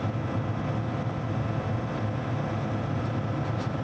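John Deere S780 combine's diesel engine running steadily with a low, even drone.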